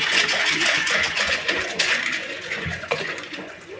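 Water poured from a plastic jug into an aluminium bowl of dried chickpeas, splashing steadily over them. The pour grows softer in the last second or so.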